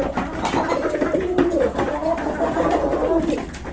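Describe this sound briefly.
Domestic pigeons cooing continuously, several birds' low warbling coos overlapping.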